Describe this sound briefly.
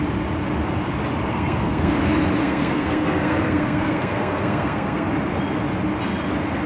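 MTR M-Train electric multiple unit running, heard from inside the car by the door: a steady rumble of wheels on rail with a steady hum, as the train comes out of the tunnel alongside a station platform.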